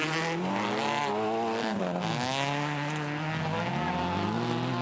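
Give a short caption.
Honda Civic Type-R rallycross car's four-cylinder engine revving hard, its pitch climbing and dropping again and again as the driver shifts and lifts through the corners on a dirt track.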